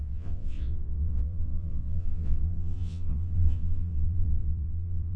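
Car engine and road rumble heard from inside the cabin as the car pulls away slowly. The engine note rises as it speeds up, with a few light clicks, and the sound cuts out for a moment near the end.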